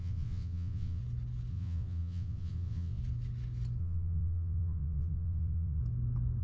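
Air conditioner running with a steady low hum. Over it a paper towel rustles for about four seconds as greasy fingers are wiped, then come a few small clicks as a drag washer is set back into the reel's main gear.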